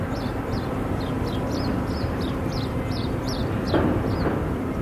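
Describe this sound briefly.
Steady low mechanical drone, holding one pitch, with small birds chirping repeatedly over it and a few soft knocks.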